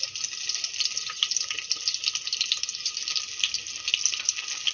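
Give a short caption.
Dried fish and onions sizzling in hot oil in an aluminium pot over a wood fire, with a spoon stirring and scraping against the pot in bursts.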